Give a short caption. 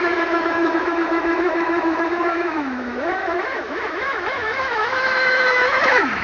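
Radio-controlled hydroplane's 3200KV brushless electric motor whining at speed, its pitch rising and falling with the throttle.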